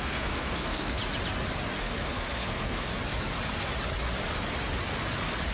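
A river in full flood rushing by: a steady, dense hiss of fast, muddy water.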